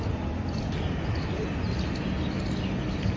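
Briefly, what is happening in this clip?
Outdoor street ambience: a steady low rumble of traffic with birds chirping repeatedly over it.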